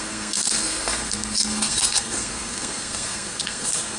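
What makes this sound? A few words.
VHS player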